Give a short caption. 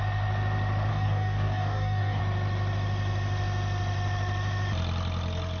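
Farmall Super A tractor's four-cylinder gasoline engine running steadily while the tractor carries a hay bale on its front loader.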